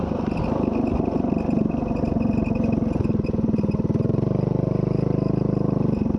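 Predator 212cc single-cylinder four-stroke engine (Stage 1, governor removed) on a DoodleBug DB30 mini bike, running under load while riding. The engine note is uneven at first and settles to a steady speed about four seconds in. Near the end it dips briefly off the throttle and then picks up again.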